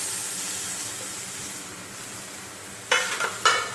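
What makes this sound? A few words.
sizzling oil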